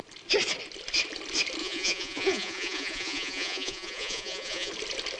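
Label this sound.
water tap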